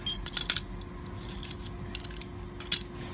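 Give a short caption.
Small metal clicks and clinks in scattered clusters as the metal parts of a glass door hinge are handled and its wires threaded through, over a steady faint hum.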